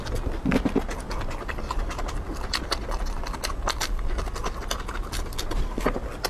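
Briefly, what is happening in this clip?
Close-miked chewing of crunchy fried food.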